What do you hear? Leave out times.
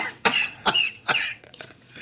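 Men laughing hard in short, irregular fits that break into coughing.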